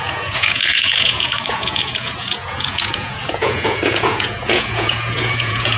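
A person biting and chewing fried siomay off a skewer: a burst of crackly crunching about half a second in, then small crunches while chewing. A low hum comes in near the end.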